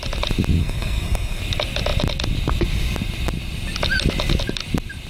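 Schnauzer puppy's claws clicking on ceramic tile as it walks, in irregular clusters of sharp ticks.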